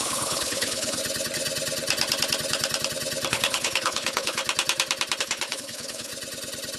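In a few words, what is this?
machine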